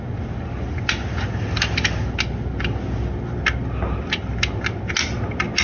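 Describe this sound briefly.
Engine oil drain plug on a Suzuki Boulevard C109RT being threaded in by hand: faint, irregular small clicks.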